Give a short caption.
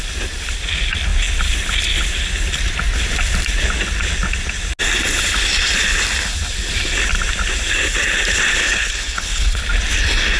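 Wind rumbling on the microphone of an action camera moving downhill on skis.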